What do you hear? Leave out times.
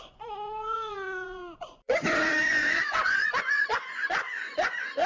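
Exaggerated human crying sound: a long, wavering wail.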